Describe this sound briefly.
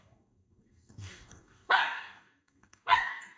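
West Highland white terriers barking in play while wrestling.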